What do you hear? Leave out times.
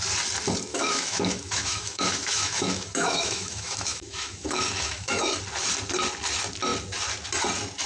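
Perforated metal spatula stirring and scraping dried red chillies and whole spices around a metal kadai, with a light sizzle as they roast in a little oil.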